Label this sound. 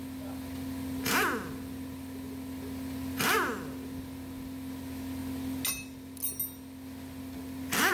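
impact wrench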